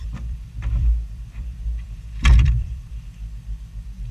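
Knocks and rattles from handling a freshly netted crappie and the landing net in a boat, the loudest knock about two and a half seconds in, over a steady low rumble.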